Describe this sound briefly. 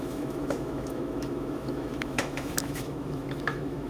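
Spoon stirring runny sauce in a slow cooker's stoneware crock, with flour just added to thicken it: soft wet squishing and scattered light clicks of the spoon against the crock, over a steady low hum.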